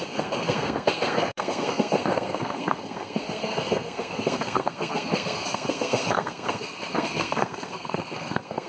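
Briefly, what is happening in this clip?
Passenger train running at speed: a steady rumble of the carriage on the track mixed with wind rushing past the microphone at an open window.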